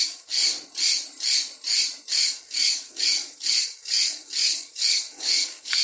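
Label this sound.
insect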